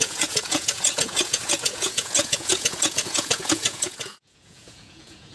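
Cast-iron hand pump worked briskly, its handle and plunger clanking in a fast, steady rhythm. The sound cuts off abruptly about four seconds in, leaving only a faint outdoor background.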